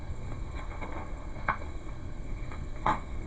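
Plastic Blu-ray/DVD case being handled: faint rustles and light taps, then two sharp clicks, about two and a half seconds in and near the end.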